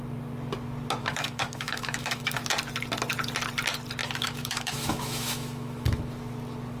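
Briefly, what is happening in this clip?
A kitchen appliance hums steadily.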